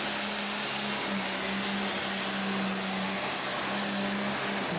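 Diesel engine of a John Deere pulling tractor at full throttle under heavy load, dragging a weight-transfer sled. It gives a loud, steady engine note with a rushing haze over it, and the pitch steps down slightly near the end as the engine is pulled down.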